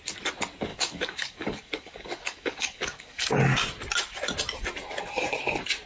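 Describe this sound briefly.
Close-miked eating sounds: chewing, slurping and sucking at food, with light clicks and taps of tableware scattered throughout and a few louder mouthy bursts.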